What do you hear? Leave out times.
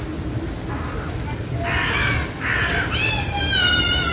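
A large bird calling several times.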